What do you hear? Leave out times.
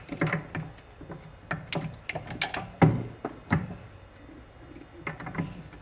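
Jeweller's rolling mill working a platinum bar through its square grooves: irregular metallic clicks and knocks.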